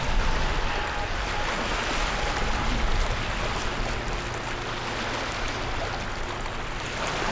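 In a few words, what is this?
ambient noise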